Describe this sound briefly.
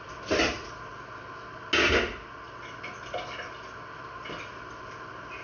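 Stainless steel cooking pot lid handled with a pot holder.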